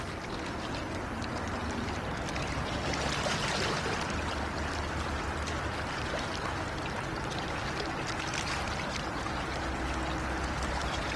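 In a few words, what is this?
river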